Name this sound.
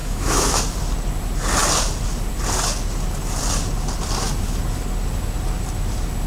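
leaf rake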